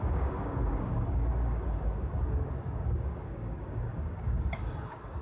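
Uneven low outdoor rumble, with two or three faint clicks near the end.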